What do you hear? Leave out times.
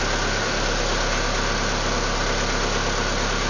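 Engine of a compact loader running steadily while its hydraulic forks raise a heavy load.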